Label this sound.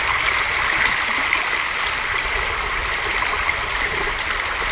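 river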